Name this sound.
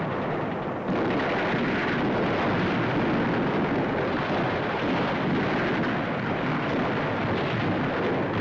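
battle noise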